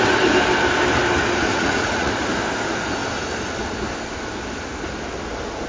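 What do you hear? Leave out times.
JR East E233-series electric commuter train running past over pointwork, its wheels clattering over rail joints and switches. A steady high tone joins in while the cars pass.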